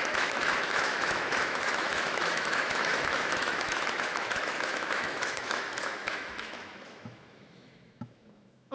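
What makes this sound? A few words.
applause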